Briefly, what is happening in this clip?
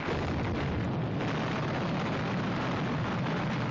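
Battle noise of gunfire and explosions: a dense, continuous din.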